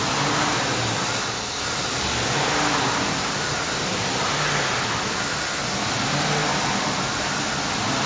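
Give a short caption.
CIMTECH CNC router running: a steady rushing noise with motor hums that come and go as the gantry and head travel over the table.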